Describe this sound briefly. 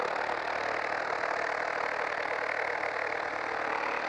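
FLEX 24V cordless reciprocating saw running and cutting through a stack of wooden boards.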